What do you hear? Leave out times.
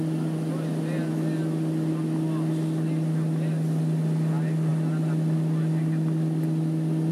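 Steady drone of the King Air B200's twin Pratt & Whitney PT6A turboprop engines and propellers heard inside the cockpit during the climb after takeoff.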